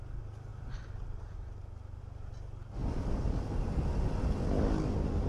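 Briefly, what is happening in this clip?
Honda Click 125 scooter's single-cylinder engine running steadily at low speed.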